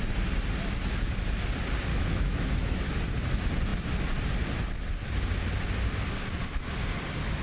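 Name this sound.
wind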